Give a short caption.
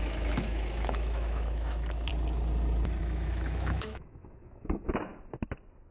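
Car creeping slowly on asphalt: a steady low rumble from the engine and rolling tyre, with small crackles of grit under the tread.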